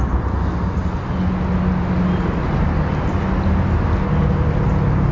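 Steady low rumble of vehicle traffic, with a faint engine hum that drops slightly in pitch about three and a half seconds in.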